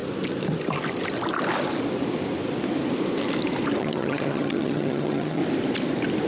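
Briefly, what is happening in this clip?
Steady splashing and running of water around a plastic kayak as it is paddled on a river.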